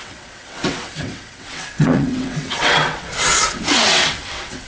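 A man breathing out hard in short, forceful bursts as he starts a set of bar dips, together with rubbing and creaking from the dip station under his weight. The sounds come in the second half, a breath about every half second.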